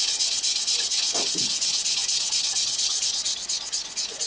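Fine sandpaper rubbed back and forth by hand along an oak pen blank on the lathe, sanding with the grain to take off the radial scratches left by sanding on the spinning lathe: a quick, even rasping rhythm. A soft knock comes near the end.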